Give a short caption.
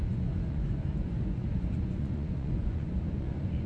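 Steady low roar inside the cabin of a jet airliner on final approach: engines and airflow heard from a window seat over the wing. Faint passenger voices come through now and then.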